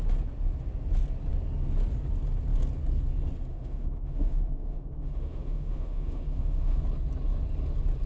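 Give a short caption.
A car driving along a city street, with a steady low rumble of road and engine noise.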